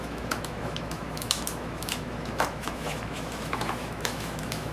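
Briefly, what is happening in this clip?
Scissors cutting through a cardboard record mailer, with irregular crackles and snips as the cardboard gives.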